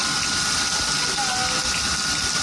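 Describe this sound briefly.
Water spraying and splashing over a gas grill, a steady hiss with scattered small drips and ticks. A faint steady high tone sits under it.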